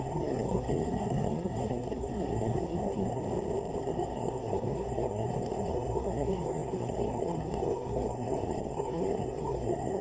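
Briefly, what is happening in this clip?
Steady, muffled wind rush over the bike-mounted camera's microphone as a road bike rolls fast downhill.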